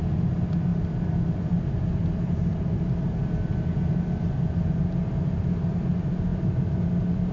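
Steady low rumble of a car driving, heard from inside the cabin: engine and tyre noise on a snow-covered road.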